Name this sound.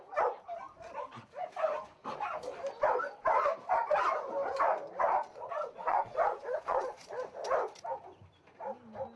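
dog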